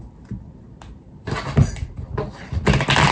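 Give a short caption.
Tarot cards being handled on a table.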